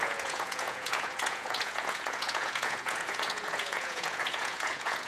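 Audience applauding, breaking in suddenly and going on as a steady, loud, dense clapping.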